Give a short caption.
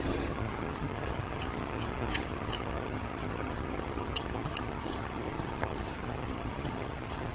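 Fingers mixing rice and fish curry on a metal plate, with scattered small clicks against the plate and soft eating sounds.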